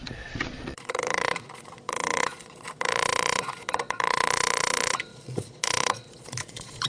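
Claw hammer driving nails through a plastic electrical box into a wooden stud, heard as repeated quick runs of rapid taps.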